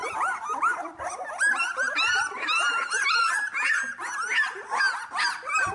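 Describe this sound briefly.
A litter of two-week-old Australian Labradoodle puppies whimpering and squeaking. Many small voices overlap in a continuous stream of short, high, arching calls.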